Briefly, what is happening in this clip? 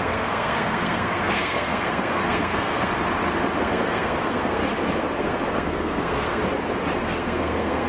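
Freight train of bogie hopper wagons rolling past close by behind a GBRf Class 66 diesel locomotive, with a steady rumble and clatter of wheels on rail.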